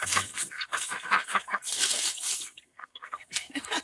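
White Pekin ducks quacking rapidly and repeatedly for the first two and a half seconds, then a few short scattered quacks near the end.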